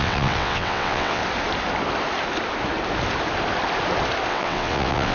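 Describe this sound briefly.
Fast-flowing river water rushing steadily, with wind gusting on the microphone.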